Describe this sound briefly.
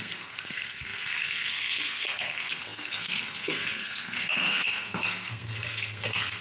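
Kitchen tap running into a steel bowl of ivy gourds while a hand swishes and rubs them to wash them.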